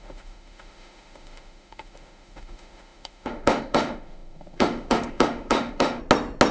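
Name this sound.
hammer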